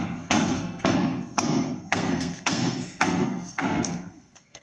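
Footsteps climbing tiled stairs: a steady series of heavy thuds, about two steps a second, that fade out about four and a half seconds in.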